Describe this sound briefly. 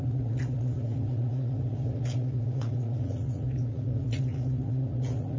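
A steady low hum, with faint scattered clicks and soft wet mouth sounds from chewing and eating.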